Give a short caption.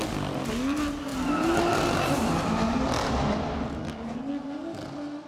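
BMW M2's turbocharged straight-six, through its M Performance exhaust, revving up and down again and again as the car pulls away.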